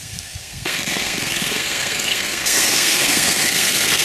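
Water poured from a bottle onto a freshly fallen volcanic bomb hisses and sizzles as it turns to steam on the still very hot rock. The hiss starts about half a second in and grows louder a couple of seconds later.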